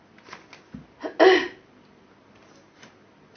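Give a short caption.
Close-up eating sounds: quiet chewing and small mouth clicks, with fingers picking food off a steel plate.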